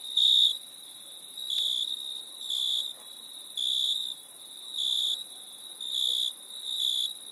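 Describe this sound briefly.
Crickets chirping.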